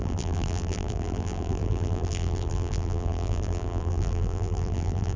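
Steady low machinery drone on a squid-jigging boat, from its engine and automatic jigging reels, with irregular sharp clicks and taps over it.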